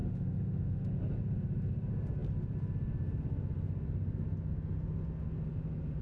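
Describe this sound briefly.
KiHa 85 series diesel railcar running under way, its Cummins diesel engines giving a steady low drone, heard from inside the front cab area.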